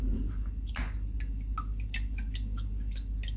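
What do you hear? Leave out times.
Water dripping from a mesh sieve of wet paper pulp into a bowl of water below as the pulp drains off its excess water.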